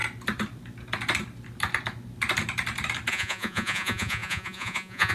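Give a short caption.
Continuous fast typing on a 2003 first-generation Matias Tactile Pro keyboard with Alps SKBM gray switches.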